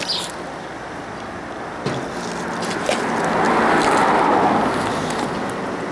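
Hermann's tortoise giving a few short, high squeaks with its mouth open, the vocalisation males make while mounting, a couple of seconds apart. A broad rushing noise swells up and fades away under them in the middle.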